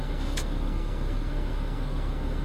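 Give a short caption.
Steady low rumble of a Jeep's running engine heard from inside the cabin.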